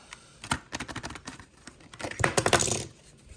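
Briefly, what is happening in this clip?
Plastic blister pack of a Hot Wheels die-cast car being pried and torn off its cardboard backing card: a run of sharp clicks and crackles.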